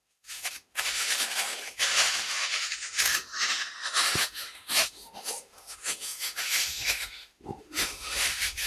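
Plastic bag rustling and crinkling as it is handled, in irregular bursts with short pauses.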